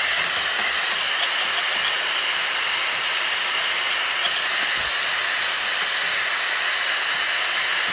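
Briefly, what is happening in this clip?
Dyson cordless handheld vacuum cleaner switched on and running steadily with a high whine, sucking dust off a plastic air-conditioner louver panel.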